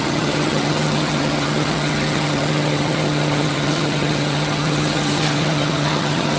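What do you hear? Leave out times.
CNC wood-turning lathe running on a turned wooden leg: a steady two-note motor hum under a constant hiss, with a few brief louder hissing surges.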